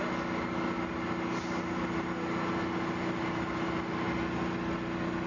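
A crane's heavy engine runs steadily as it holds and hoists the bronze statue, with a short hiss about a second in.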